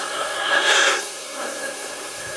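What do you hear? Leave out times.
A person breathing close to the microphone.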